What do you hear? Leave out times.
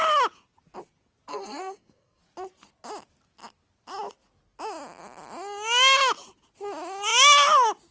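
Baby crying hard.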